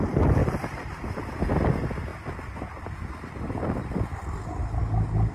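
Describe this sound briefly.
Aluminium crew boat's engine running as it turns under power, with wind gusting on the microphone.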